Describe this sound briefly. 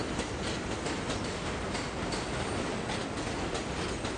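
Elevated New York City Subway trains running over track and switches: a steady rumble with wheels clicking over rail joints.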